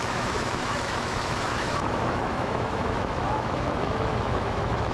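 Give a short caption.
Torrential rain pouring onto a street and its stall awnings and umbrellas, a steady heavy hiss.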